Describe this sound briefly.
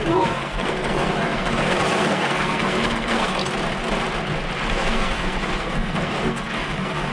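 Rain pattering steadily on the glass and roof of an excavator cab.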